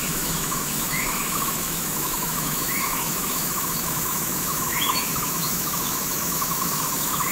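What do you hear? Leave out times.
Forest insects chirring in a steady, high, even drone.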